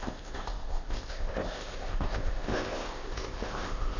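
Cardboard shipping box being opened and handled: flaps rustling and scraping, with irregular knocks and clicks as the box is tipped and the wheel inside shifts.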